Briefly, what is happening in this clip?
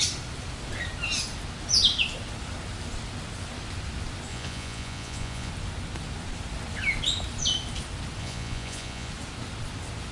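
Small birds chirping in three bouts of short, quick falling calls, over a steady background hiss with faint small clicks.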